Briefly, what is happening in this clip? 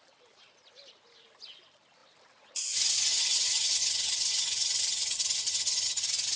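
Rattlesnake rattling.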